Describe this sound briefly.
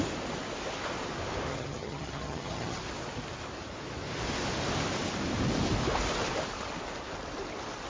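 Ocean surf washing in and out over a beach, swelling louder with each wave, with wind.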